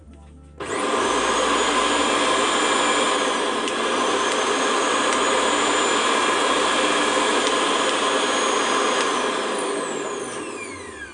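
Lifelong 500-watt mixer grinder's motor run with an empty jar fitted: it starts about half a second in with a loud high whine, runs steadily for about nine seconds, then winds down in falling pitch once switched off. A light click near the end.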